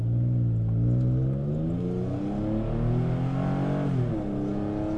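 2006 Nissan Frontier's V6 at full throttle, heard inside the cab through a new aftermarket stainless cat-back exhaust and catalytic converters. The engine note rises steadily, drops sharply about four seconds in as the transmission shifts up, then starts rising again.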